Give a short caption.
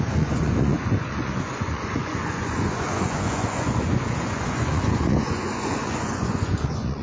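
Car driving along a road.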